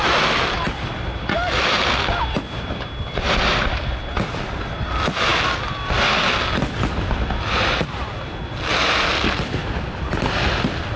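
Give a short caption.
Fireworks display: many sharp bangs from shells and mines bursting.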